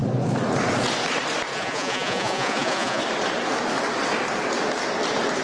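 Audience applauding: dense, steady clapping that builds up about half a second in and keeps going.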